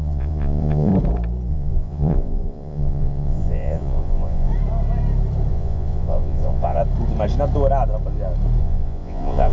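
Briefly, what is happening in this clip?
Audi R8 engine running as the car drives slowly in traffic, its pitch rising and falling several times as it speeds up and eases off.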